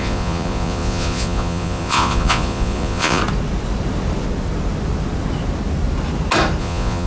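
Computer mouse clicking: four short, sharp clicks, two close together about one and a half seconds in, one a second later, and the loudest near the end.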